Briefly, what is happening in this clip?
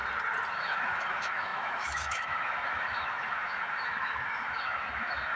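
Steady outdoor chorus of animal calls, with faint short bird chirps repeating over it.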